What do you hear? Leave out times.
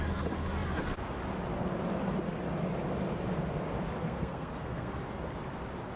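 Boat engine running with a steady low hum and people's voices over it.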